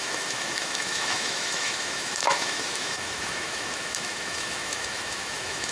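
Wood campfire crackling, with a few sharp pops over a faint hiss; the loudest pop comes about two seconds in.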